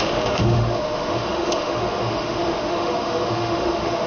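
A steady mechanical hum, such as a workbench fan or motor makes, with a soft knock about half a second in and a faint tick a little later.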